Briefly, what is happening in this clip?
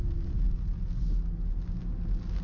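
Car driving on a wet road, heard from inside the cabin: a steady low rumble of engine and tyres, with the engine note rising and easing now and then.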